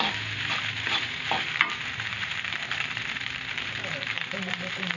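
Fried rice sizzling in a pan while a metal spatula stirs and scrapes it, knocking against the pan a few times in the first two seconds.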